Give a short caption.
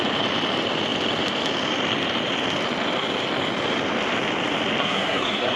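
Handheld gas torch burning with a steady hiss, searing the cheese topping on a dish.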